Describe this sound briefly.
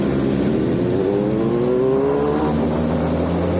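BMW S1000RR inline-four engine pulling away from a stop.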